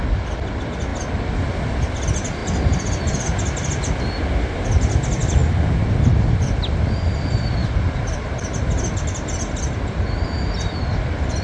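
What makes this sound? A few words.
wind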